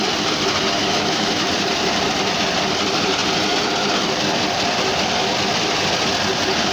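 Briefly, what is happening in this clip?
Tractor engine running steadily under load, driving a front-mounted reaper that cuts standing wheat.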